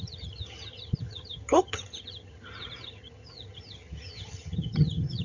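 A flock of domestic chicks peeping continually: many short, high cheeps, each sliding down in pitch, overlapping one another.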